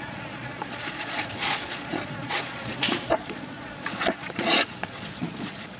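Kitchen knife cutting through bok choy stems on a wooden cutting board: two sharp knocks about a second apart, the blade hitting the board, with short crisp rustles of the stalks and leaves. A steady high insect buzz runs underneath.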